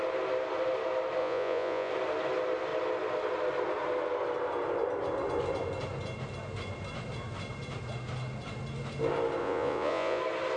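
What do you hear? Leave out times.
Nickel Plate Road 765, a 2-8-4 Berkshire steam locomotive, blowing its chime whistle in two long blasts as it approaches a grade crossing: a chord of several tones sounding together.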